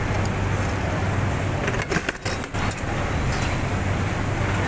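Steady factory-floor machinery noise: an even hum with a constant low drone. About two seconds in it is broken briefly by a few clicks and short dips.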